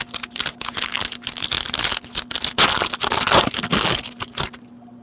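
Foil wrapper of a hockey card pack being torn open and crinkled by hand: a quick run of crackling rustles that stops about three-quarters of the way through.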